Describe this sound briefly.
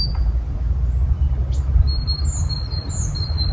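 Small songbirds singing short, quick, high chirping phrases, repeated again and again with brief gaps, over a steady low rumble.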